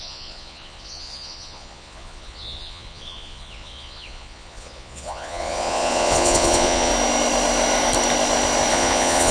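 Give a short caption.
Electric hand mixer with twin beaters whipping cream, its motor running in a steady hum.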